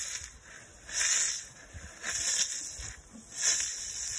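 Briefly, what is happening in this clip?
Asian elephant's trunk sucking at the melting surface of a frozen watermelon popsicle.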